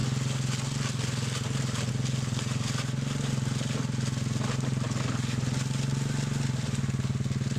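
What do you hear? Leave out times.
ATV engine running steadily at low speed as the quad wades through shallow muddy water, with water sloshing around it.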